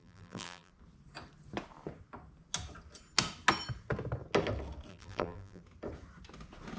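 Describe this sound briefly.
Irregular clicks, knocks and thumps of a Scosche 5-inch round convex mirror and its mount on a Jeep's roll cage being handled and adjusted by hand.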